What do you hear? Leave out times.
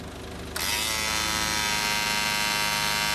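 Isuzu Giga truck's diesel engine idling steadily.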